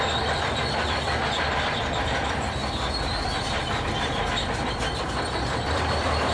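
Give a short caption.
Heavy construction machinery working, diesel engines running steadily, with a high-pitched squeal that comes and goes several times.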